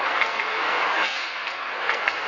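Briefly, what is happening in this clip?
Engine assembly line machinery noise: a steady mechanical hiss and hum with frequent, irregular metallic clicks and clanks and a few brief high pings.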